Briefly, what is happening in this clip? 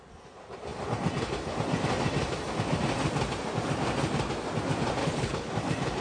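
Five-car JR Shiokaze limited express train passing, its wheels clicking rhythmically over the rail joints.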